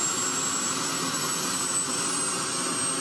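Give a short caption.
Small turbine jet engines of a large radio-controlled SR-71 model running: a steady rushing with a high whine that holds.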